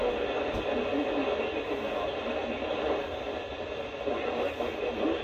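Weather radio broadcast through a small speaker: a faint voice half buried in steady static from a weak signal.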